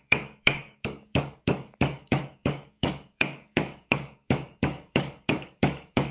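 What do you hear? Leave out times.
Washed bracken rhizomes being pounded with a hand stone on a flat stone mortar to free their starch.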